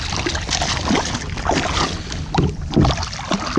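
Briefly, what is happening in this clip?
A hooked largemouth bass being landed at a kayak: water splashing and irregular knocks and thumps.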